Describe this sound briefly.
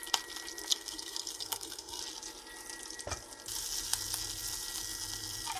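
Butter sizzling and crackling in a hot nonstick frying pan.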